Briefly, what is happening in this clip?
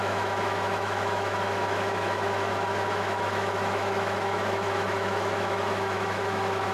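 Metal-turning lathe running while a carbide-tipped tool faces a steel flywheel blank: a steady motor hum with a whine of several held tones.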